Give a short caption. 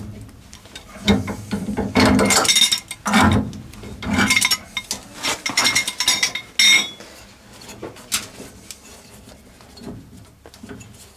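Pipe wrenches clinking and scraping on steel gas pipe fittings as the old gas line connections are unscrewed and taken apart.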